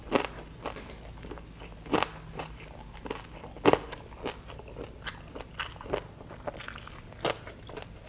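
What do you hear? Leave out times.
Biting and chewing crispy baked pork belly crackling, a run of sharp crunches all through.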